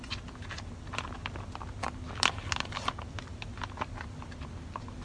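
Foil retort pouch of baked beans being handled and torn open: irregular crinkles and crackles, with the sharpest rip about two and a half seconds in.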